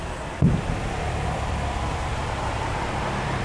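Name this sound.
fireworks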